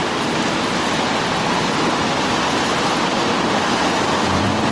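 Steady rain falling on the surrounding branches and foliage, an even hiss with no bird calls.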